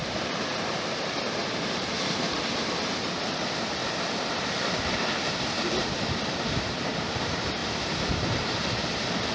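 Steady roar of water released from a high dam, falling a long way onto the riverbed below, with a few low wind buffets on the microphone.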